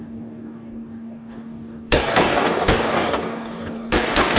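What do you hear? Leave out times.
A steady low hum.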